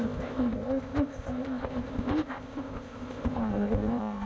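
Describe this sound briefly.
A mass of agitated honeybees from a defensive colony buzzing loudly around the beekeeper. It is one steady hum that swells and eases but never stops, the sound of bees attacking and stinging.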